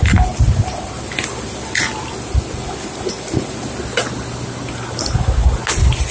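Close-up eating sounds: chewing with low bumps, broken by a few sharp clicks of a metal fork against a plastic food tray, the loudest near the end.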